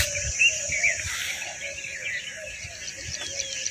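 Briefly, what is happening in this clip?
Morning bird chorus, many small birds chirping, over a steady high insect drone, with intermittent low rumbles on the microphone.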